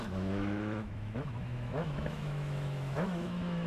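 Yamaha MT-09 three-cylinder motorcycle engine running under way in traffic, heard from the rider's position. Over a steady drone there are several quick throttle blips that rise and fall in pitch, and the engine note steps down about a second in.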